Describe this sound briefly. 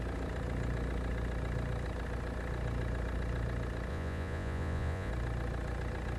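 Mercedes common-rail diesel engine idling steadily, a replacement injector just fitted in number one cylinder. A Ford Transit's engine runs alongside and masks how the Mercedes is running.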